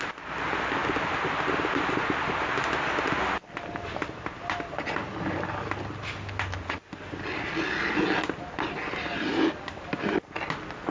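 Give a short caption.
Metal spoon stirring a thick coconut-milk curry in an earthenware pot, scraping and giving frequent sharp clicks against the clay, over a steady low hiss. The sound breaks off briefly a few times.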